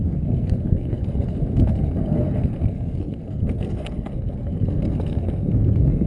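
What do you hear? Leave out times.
Wind buffeting a helmet-mounted camera during a fast downhill mountain-bike descent, mixed with the rattle of the bike and its tyres over a rough dirt trail.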